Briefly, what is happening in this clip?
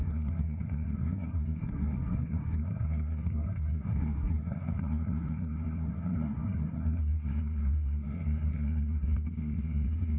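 Steady, loud low rumble of wind and road noise on a handlebar-mounted GoPro Hero3+ while a road bike is ridden along a city street.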